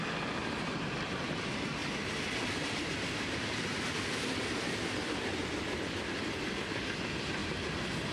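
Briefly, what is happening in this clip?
Freight cars of a long FEC train rolling past: a steady, loud rumble and clatter of steel wheels on the rails.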